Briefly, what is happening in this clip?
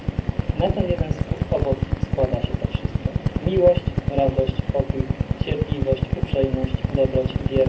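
An indistinct voice talking over a fast, regular low pulsing noise from the recording.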